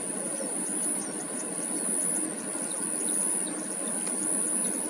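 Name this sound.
ambience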